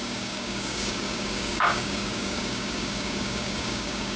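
Steady workshop background hum, with a single short, sharp knock about two seconds in.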